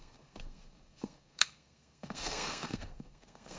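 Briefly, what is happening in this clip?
Cardboard tool box being handled and its seal slit open with a folding pocket knife: two scraping, rustling stretches of cardboard and a few sharp clicks.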